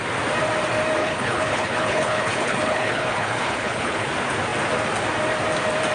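Heavy rain falling steadily on trees and a roof, a dense even hiss of downpour.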